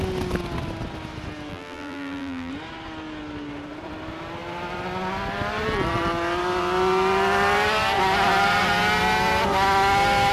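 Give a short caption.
Yamaha TZ250 two-stroke twin racing engine heard onboard at race speed, revving hard; its pitch climbs and drops back in steps as the rider changes gear.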